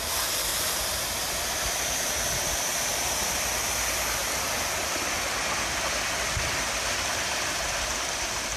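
Aster live-steam French compound locomotive and its passenger coaches running past on the track, a steady hiss and rush that swells about half a second in.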